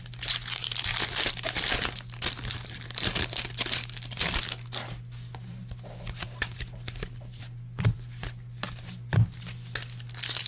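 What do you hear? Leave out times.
Trading-card packs being torn open and their foil wrappers crinkled as the cards are pulled out and handled, with scattered sharp taps of cards and packs on the table.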